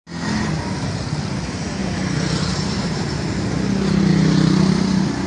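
Street traffic of small motorcycle engines, including a motorbike-drawn tuk-tuk, running over a steady road hum. The engine sound swells to its loudest about three and a half to four and a half seconds in as the nearest vehicles come close, then eases off.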